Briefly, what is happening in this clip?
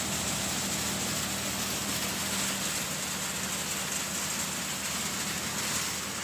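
Vijay Khurai multi-crop thresher running steadily, driven by a tractor: a steady loud rushing hiss over a constant low hum, unchanging throughout.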